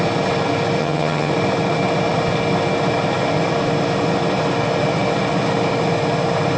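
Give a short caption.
CNC milling machine cutting thin aluminium plate with a small end mill: the spindle runs with a steady whirring cut and a constant high tone.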